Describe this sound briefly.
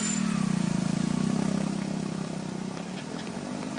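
Motorcycle engines revving in low gear while riding through fast-flowing floodwater, the pitch rising and falling in a couple of swells.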